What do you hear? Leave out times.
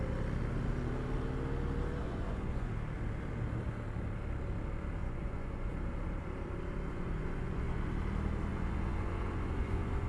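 Motorcycle engine running at road speed, its pitch rising several times as the rider accelerates, over a steady rush of wind and road noise.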